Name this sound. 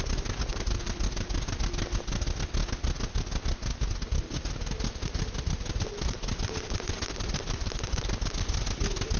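tapping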